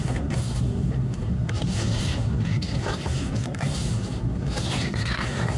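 Album photobook pages being turned by hand: a soft paper rustle and swish every second or so, with one light tap about three and a half seconds in.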